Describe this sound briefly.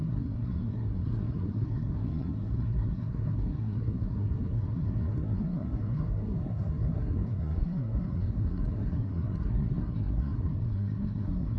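Steady low rumble of cabin noise inside a Boeing 737 MAX 8 airliner in flight: its CFM LEAP-1B engines and the airflow over the fuselage, heard from a seat over the wing. A faint higher hum drifts in and out.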